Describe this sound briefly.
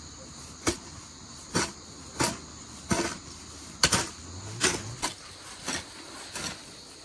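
Steady high-pitched insect chorus.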